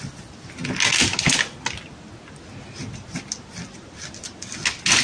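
Knife cutting through a cooled, firmed-up brownie on parchment paper: faint scraping and paper rustle in two short bursts, about a second in and near the end.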